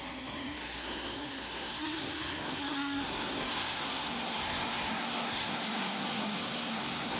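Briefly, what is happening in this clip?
John Deere 8330 super stock pulling tractor's turbocharged alcohol engine at full power pulling the sled.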